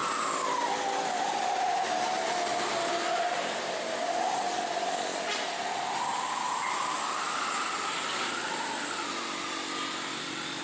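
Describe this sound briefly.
Steady road traffic passing.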